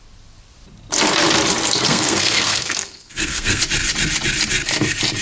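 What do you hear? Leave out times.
Water splashing in irregular bursts as the rusty hammer head is handled wet after electrolysis.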